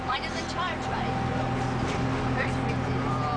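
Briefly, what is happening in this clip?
Bus engine running steadily, heard from inside the passenger cabin while riding.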